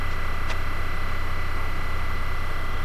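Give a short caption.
Steady station platform ambience: a low rumble and hiss with a faint steady high tone.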